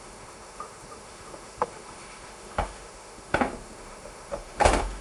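A metal spoon clinking and scraping in a roasting tin a few times as hot water is stirred into the pan juices to make gravy, with a louder splash of water going in near the end.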